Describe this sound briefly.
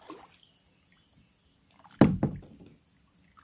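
Water sloshing and dripping around a kayak in irregular bursts.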